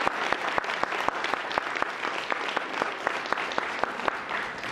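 Audience applauding: dense hand clapping that tapers off near the end.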